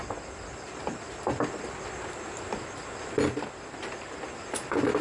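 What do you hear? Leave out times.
Water poured from a plastic dipper and trickling over freshly dug sweet potatoes on a wooden plank floor, over a steady hiss of rain and a steady high-pitched tone.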